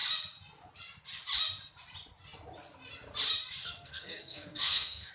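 Budgerigars chattering: a string of short squawks and chirps, one or two a second, busiest near the end.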